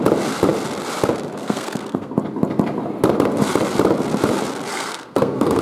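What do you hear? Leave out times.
Fireworks bursting one after another: a continuous run of bangs and crackling from aerial shells and their trailing sparks.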